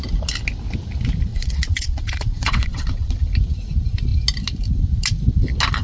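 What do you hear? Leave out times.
Irregular sharp clinks and knocks of hard objects striking one another, over a steady low rumble.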